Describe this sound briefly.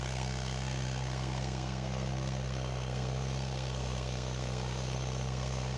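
Farmtrac 6055 tractor's diesel engine running steadily at high revs under heavy load, pulling a disc harrow through sand.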